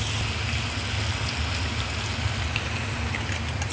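Chicken livers sizzling and simmering in brandy in a frying pan, a steady hiss with scattered small pops, over a steady low rumble.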